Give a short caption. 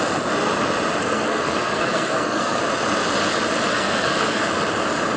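BRS canister stove's burner running steadily under a coffee percolator: a constant, even hiss.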